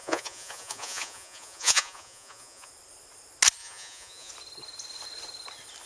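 Rifle fire from an AR-15 short-barreled rifle shooting a 5.56 mm M193 round into an AR500 steel plate: a close pair of sharp cracks about one and a half seconds in, then a single loud crack just before three and a half seconds in. Insects trill steadily in the background.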